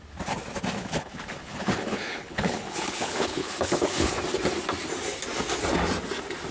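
Handling noise from a cardboard box being picked up and moved about: irregular scuffs, rustling and light knocks.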